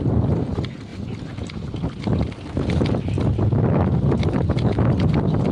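Wind buffeting the microphone: a low rumble with irregular crackling gusts, growing louder about two and a half seconds in.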